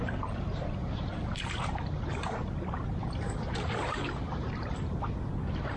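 Shallow water lapping at a sandy shoreline, with a few small splashes, the largest about three and a half seconds in, over a steady low rumble.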